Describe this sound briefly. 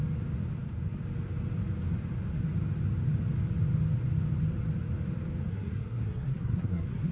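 Passenger-cabin noise of a Boeing 787-8 Dreamliner: a steady low rumble with a faint steady hum above it.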